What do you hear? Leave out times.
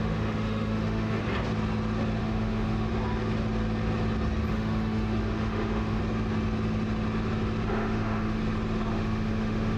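Heavy road-construction machinery engine running steadily at a constant speed: a continuous low, even hum with no revving.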